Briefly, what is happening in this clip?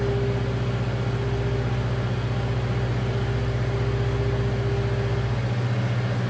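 New Holland LS160 skid steer's diesel engine running steadily at a constant speed as the loader works.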